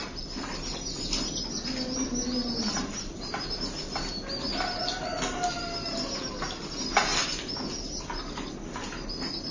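Birds chirping steadily in the background, with scattered soft clicks and clinks of hands eating from steel plates and a sharper clink about seven seconds in.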